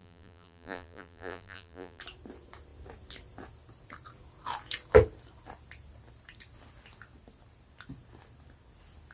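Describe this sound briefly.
Fried tortilla chips from a tostada bowl crunched and chewed close to the microphone: scattered sharp crackles.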